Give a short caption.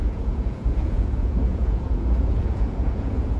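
Ride noise inside a PESA EN97 electric multiple unit running at speed: a steady low rumble of wheels on rail and the running gear.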